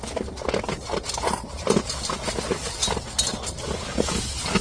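A dog eating: irregular chewing and crunching clicks, close to the microphone.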